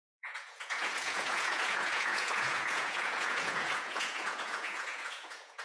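Audience applauding, beginning about half a second in and dying away near the end.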